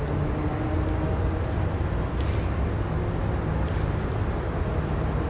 Cine Ópera, Col. San Rafael - Interior Cine Ópera
Grabación realizada al interior de la nave principal del legendario Cine Ópera, actualmente abandonado. El objetivo era registrar ecos de la memoria sonora del lugar, capturar el "silencio" y la resonancia de sonidos del exterior. Se logran escuchar pasos explorando el impresionante lugar, ya vacío de butacas o vestigios de lo que llegó a ser. Al final del track las campanas de la iglesia de San Cosme y Damián se hacen presentes señalando la hora, así como el tronido del cielo anunciando posible lluvia.